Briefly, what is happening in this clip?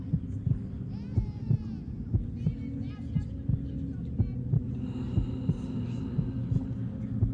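Intro of a rap track.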